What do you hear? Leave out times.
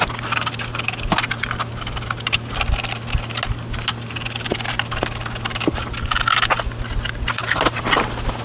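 Scattered light metallic clicks and taps from a precision screwdriver and a metal optical-bay drive caddy being handled as a 2.5-inch SSD is unscrewed and lifted out, with a few sharper clicks among them.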